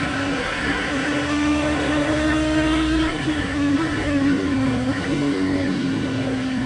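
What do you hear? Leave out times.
Radical open-cockpit race car's engine running at high revs under hard acceleration.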